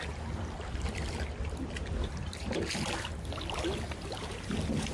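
Paddle strokes dipping and splashing beside a small paddled boat on calm water, with water trickling and a louder splash about two and a half seconds in, over a steady low rumble.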